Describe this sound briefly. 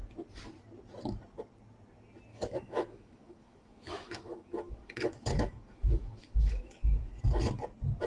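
A metal loom hook working yarn over the plastic pegs of a round wooden knitting loom, giving irregular small scrapes, clicks and taps while stitches are lifted and pulled tight.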